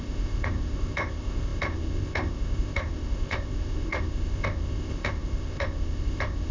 Meadow Way, Didcot, UK - front room ambience ...
front room ambience ... recorded with olympus ls 14 integral mics ... a pendulum wall clock ticks on ... the heartbeat and background to family life over many years ... dad passed away with a covid related illness in dec 2020 ... he was 96 ... registered blind and had vascular dementia ... no sadness ... he loved and was loved in return ... heres to babs and jack ... bless you folks ... my last visit to the house ...